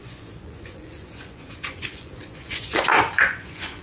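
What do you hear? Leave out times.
Paper play money, cards and plastic bags of game pieces rustling and crinkling as they are handled and packed into a game box, in several bursts with quieter gaps between.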